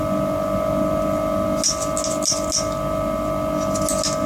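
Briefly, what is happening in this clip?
Plastic toy doctor-kit scissors and tools clicking and tapping as they are handled.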